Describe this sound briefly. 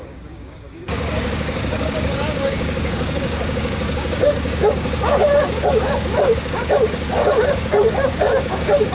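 Outdoor field sound of a steady low rumble.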